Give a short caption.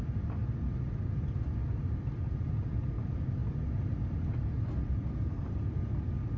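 Inside the cabin of a Boeing 787-9 landing: a steady rumble of engines and airflow with a faint steady whine during the last of the approach.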